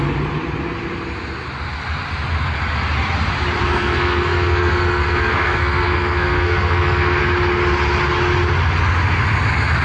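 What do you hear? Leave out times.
Trinity Railway Express commuter-train locomotive horn: a short blast.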